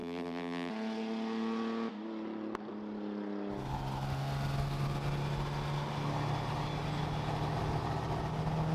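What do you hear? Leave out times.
Custom VW Beetle off-road buggy running through its Black Widow dual exhaust with Neighbor Hater mufflers and an X-pipe, driving hard. The engine note climbs and drops repeatedly as it pulls away and shifts.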